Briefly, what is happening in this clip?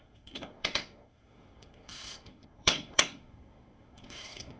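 Ratchet wrench clicking as tight crankcase bolts are undone.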